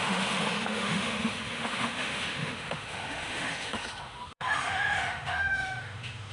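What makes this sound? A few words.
rooster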